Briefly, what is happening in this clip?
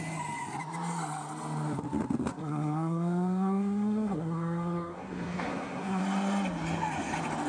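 Rally cars at full speed on a stage. The engine pitch climbs and drops again and again as the drivers go through the gears and lift for the corners.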